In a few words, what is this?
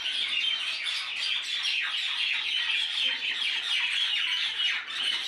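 birds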